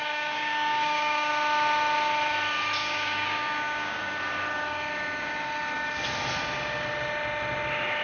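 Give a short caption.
Roofing-sheet bending machine running: its electric drive motor gives a steady whine of several held tones.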